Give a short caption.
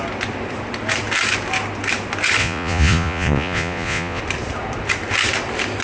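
A plastic 3x3 Rubik's cube being turned rapidly by hand during a timed solve: irregular bursts of sharp clicks and clacks as the layers snap round, over a steady low hum.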